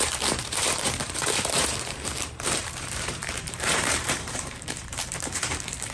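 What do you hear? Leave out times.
Plastic packaging crinkling and rustling as a bundle of small diamond-painting drill baggies is handled.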